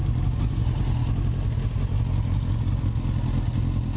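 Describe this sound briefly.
Honda CBR900RR Fireblade's inline-four engine idling steadily, with no revving.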